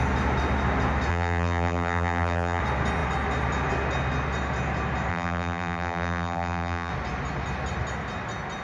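Diesel locomotive engine running with a steady low drone and rumble, slowly fading as the train moves away; the deepest part of the drone drops out about eight seconds in.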